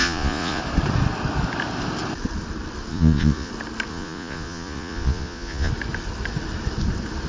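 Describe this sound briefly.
Wind buffeting the microphone of a camera on a moving bicycle in irregular low gusts, over a steady hiss of tyres rolling on asphalt.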